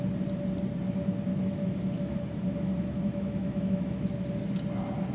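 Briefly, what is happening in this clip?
Steady background hum with a constant tone, over a few faint clicks and ticks as a yellow crimp terminal is handled and squeezed onto a wire with a red-handled crimping tool.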